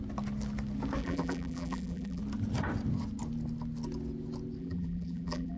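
Plastic packaging handled while unboxing a wireless mouse: scattered light taps and rustles, with one sharper click about two and a half seconds in, over a faint steady hum.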